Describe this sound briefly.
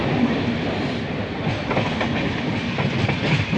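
Long-distance passenger train running, heard from the side of a moving coach: a steady rolling rumble with irregular clickety-clack of wheels over rail joints and crossings.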